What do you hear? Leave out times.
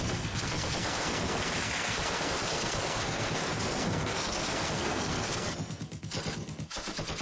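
Loud, continuous rapid gunfire like machine-gun fire.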